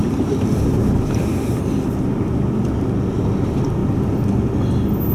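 Four-wheel-drive's engine and drivetrain running at low speed as it creeps along a rough dirt track, heard from inside the cab as a steady low rumble. A short click sounds just after the start.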